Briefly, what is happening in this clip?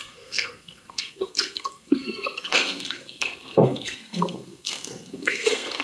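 Close-up eating sounds of fufu and meat in peanut palmnut soup eaten by hand: irregular wet chewing and squishing.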